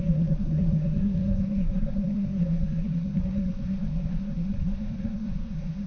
Sound effects > Other
metal crash reverberant 1
shopping cart. recorded with a zoom F3, homemade piezo pickup, and a diy piezo preamp kit